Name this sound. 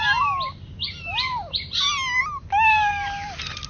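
kitten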